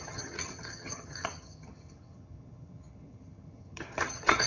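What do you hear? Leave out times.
Small plastic balls rolling and clattering around the track of a round cardboard-scratcher ball-track cat toy as a kitten bats at them. The sound comes in about six bursts with quieter gaps between.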